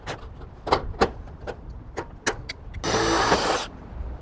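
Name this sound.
impact driver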